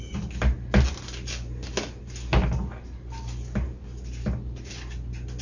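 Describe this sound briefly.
Plastic salad spinner parts knocking and clattering as the slotted inner basket is handled and taken apart, a string of irregular clacks.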